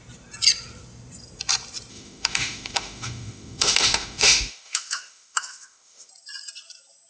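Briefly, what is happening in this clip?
Irregular sharp metal clicks and ticks from aviation snips being handled and fitted together at the pivot.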